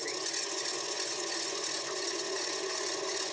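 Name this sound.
stand mixer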